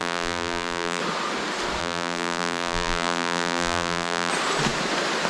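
Steady outdoor background hiss in hardwood forest, with a few faint ticks from footsteps or twigs on the leaf litter.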